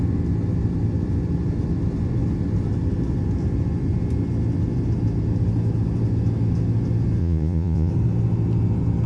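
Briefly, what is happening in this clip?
Boeing 767-300's turbofan engines at climb power after takeoff, heard inside the cabin by the wing as a steady drone with a constant low hum.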